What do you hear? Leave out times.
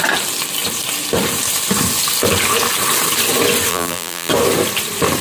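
Chopped red onions sizzling in hot oil in a metal pot.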